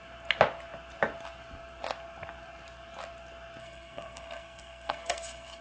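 A wooden spoon and wooden chopsticks knocking and scraping against a small bowl and a wooden tray as porridge is stirred and scooped: a handful of light, separate taps, the loudest about half a second in. A faint steady high hum runs underneath.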